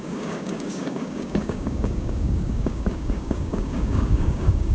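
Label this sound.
wind noise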